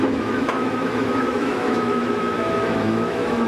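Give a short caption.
High-speed countertop blender (FORCM Classic CM-410B) running and puréeing pear, apple and garlic, its motor whine rising and falling as the speed dial is turned.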